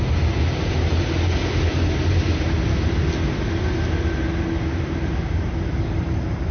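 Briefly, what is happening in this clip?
Diesel locomotive of rapid train 167 running at the station, a steady low rumble with an even hum above it and no sudden changes.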